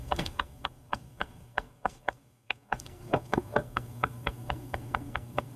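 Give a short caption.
Silent, breathless laughter.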